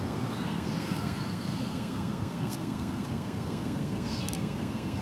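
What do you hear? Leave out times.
Steady low hum of distant city traffic, with a few short bird chirps scattered through it.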